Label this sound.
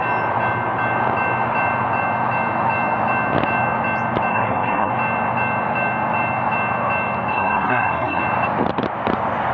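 train horn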